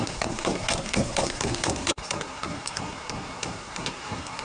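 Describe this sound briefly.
Open wood fire crackling.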